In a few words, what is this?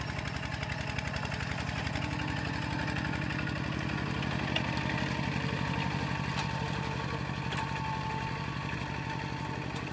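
walking tractor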